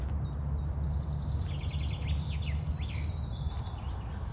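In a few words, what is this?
bird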